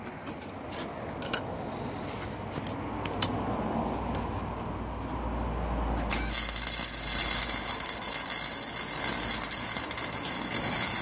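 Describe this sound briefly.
Chicago Electric 125-amp flux-core wire-feed welder arc-welding rusty scrap steel on its low setting.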